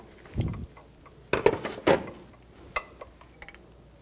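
Scattered metal clinks and knocks from a ratchet extension and spark plug socket as a loosened spark plug is backed out and drawn up its plug tube, with a denser cluster of knocks in the middle.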